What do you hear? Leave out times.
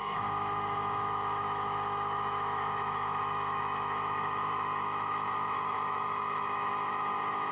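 DN Solutions Mynx 7500 machining centre taking a finish pass in 316L stainless steel with a 3/4-inch Kennametal Harvi IV end mill at about 3,000 rpm, with flood coolant spraying.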